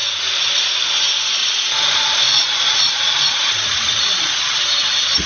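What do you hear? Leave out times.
Handheld power tools working a large block of ice: a small rotary tool's cutting disc grinding into the ice and an electric drill boring into it. The sound comes in several stretches that change abruptly from one to the next.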